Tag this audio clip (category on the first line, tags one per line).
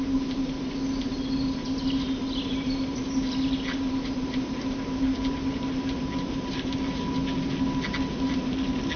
Soundscapes > Nature
artistic-intervention
data-to-sound
Dendrophone
modified-soundscape
phenological-recording
raspberry-pi
sound-installation
weather-data